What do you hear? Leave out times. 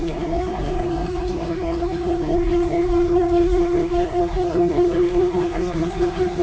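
Washing machine running with a steady mechanical whine from its motor or pump, with light splashing and trickling water.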